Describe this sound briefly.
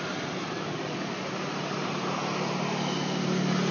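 A motor vehicle's engine passing by.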